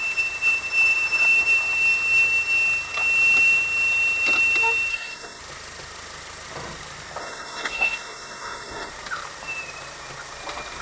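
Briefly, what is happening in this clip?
Inside an off-road 4x4's cabin on a rough track: a steady vehicle drone with scattered knocks and rattles.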